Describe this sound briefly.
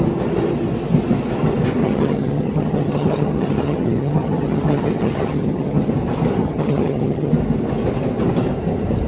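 Sotetsu 12000 series electric train pulling out of the station.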